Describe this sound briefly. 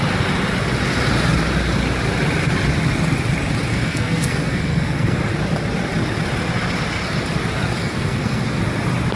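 Steady outdoor street background noise.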